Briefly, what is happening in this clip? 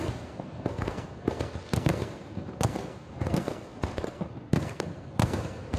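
Fireworks going off.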